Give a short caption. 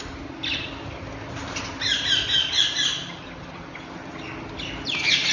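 Indian ringneck parakeets squawking.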